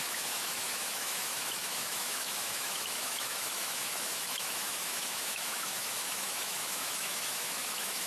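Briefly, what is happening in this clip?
Steady rain falling.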